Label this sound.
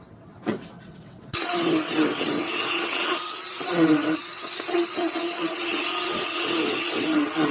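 angle grinder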